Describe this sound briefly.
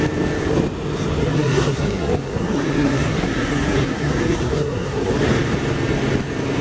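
1998 Honda CBR600F inline-four engine running under way, heard from the rider's helmet camera. The engine note climbs as the bike accelerates and drops back at each gear change, several times.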